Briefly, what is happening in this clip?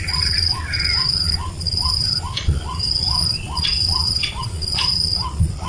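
White-breasted waterhen calls played from a recorded lure.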